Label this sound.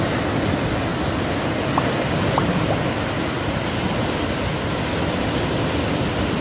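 noise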